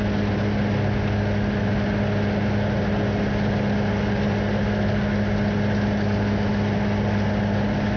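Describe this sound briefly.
Claas Arion 530 tractor's engine and its rear-mounted Kuhn disc mower running steadily under load while cutting grass, a loud, even hum with a steady drone and no changes in pace.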